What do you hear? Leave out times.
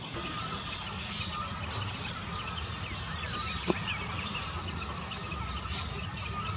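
Birds chirping outdoors: scattered short high chirps.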